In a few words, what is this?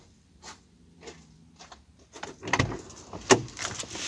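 car door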